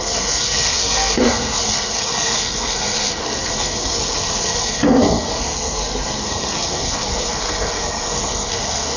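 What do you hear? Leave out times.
Shredded cabbage and carrots sizzling in a frying pan over a gas burner, a steady hiss as the pan is tossed.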